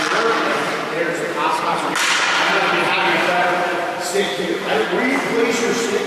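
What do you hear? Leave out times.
A man's voice talking, too low to make out and echoing in a large rink.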